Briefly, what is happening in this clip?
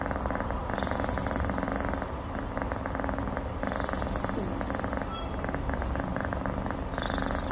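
Sleeping cat snoring faintly.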